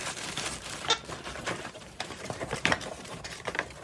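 Paper and plastic packaging rustling and crinkling as a garment is pulled out of a kraft-paper mailer, with a few sharp crackles spread through.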